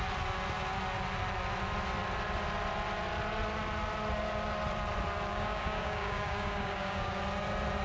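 Quadcopter drone's propellers buzzing, heard from the drone itself over a low rumble of prop wash. The whine dips a little in pitch midway and climbs again near the end as the drone descends toward its pilot.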